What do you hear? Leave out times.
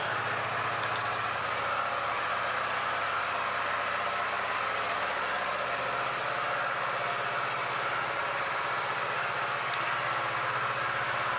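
Kawasaki Ninja 650 parallel-twin engine starting.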